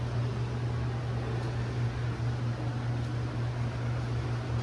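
Steady low machine hum under a constant hiss, with no change in pitch or level.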